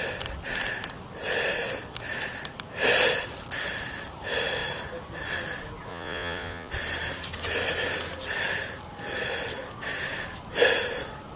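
Rapid, heavy breathing close to a body-worn camera's microphone, about two breaths a second, with louder breaths about a quarter of the way in and again near three-quarters.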